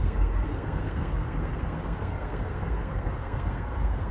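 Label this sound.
traffic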